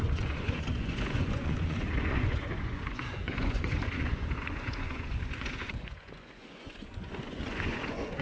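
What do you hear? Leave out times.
Mountain bike descending a dirt trail: heavy wind buffeting on the camera's microphone over a rough clatter of tyres and bike.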